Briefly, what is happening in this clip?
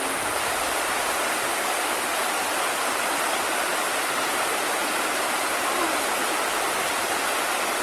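Shallow river water rushing steadily over rocks and riffles.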